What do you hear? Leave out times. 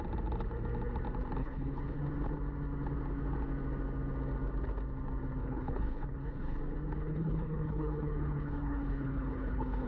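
Onboard sound of a 125cc two-stroke TaG kart engine at racing speed, its pitch climbing and falling again and again as it revs out and drops off through the corners, over a constant low rumble.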